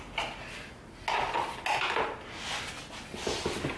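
Plastic retaining clips in a C8 Corvette center console trim being pried and popped up: several separate sharp plastic clicks with a light clatter.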